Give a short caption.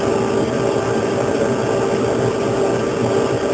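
A steady hum and hiss with a constant low tone and no distinct events.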